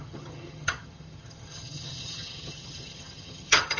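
Pancake batter sizzling on a hot griddle as it is squeezed out of a bottle. There is a sharp click about a second in and a louder cluster of clicks near the end.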